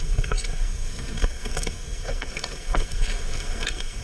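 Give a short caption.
Scattered sharp clicks and knocks, irregularly spaced, as horseshoe crabs' hard shells and the landing net are handled against the plastic kayak, over a steady low wind rumble on the microphone.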